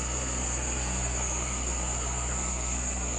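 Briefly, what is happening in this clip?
Fishing boat's engine running steadily while under way, a constant low drone with a thin steady high whine over it and the rush of water and wind.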